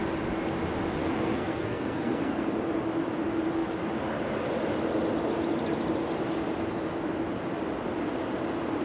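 Boeing 777-300ER airliner's GE90 turbofan engines running during the landing rollout, spoilers raised as it slows on the runway. A loud, steady rumble with a steady hum held through it.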